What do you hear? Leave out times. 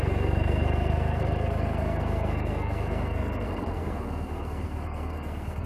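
Motorcycle riding on town roads: a steady low rumble of engine and wind on the microphone.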